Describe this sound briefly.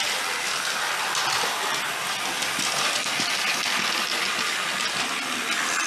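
Battery-operated Rail King toy trains running on plastic track, their small motors whirring and wheels rattling steadily over the rails.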